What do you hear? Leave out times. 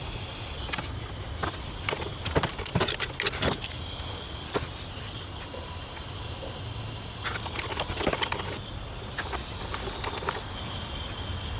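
Scattered light clicks and clatter of hands handling a plastic car taillight housing and small tools on a workbench.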